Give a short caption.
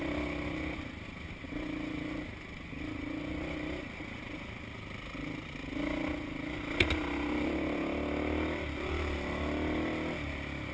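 Dual-sport motorcycle engine on a dirt trail, revving up and easing off again and again as the throttle opens and closes.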